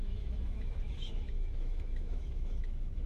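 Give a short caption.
Steady low rumble of a car driving in city traffic, heard from inside the cabin.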